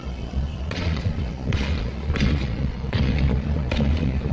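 Fireworks going off: about five sharp bangs, evenly spaced under a second apart, over a steady low rumble.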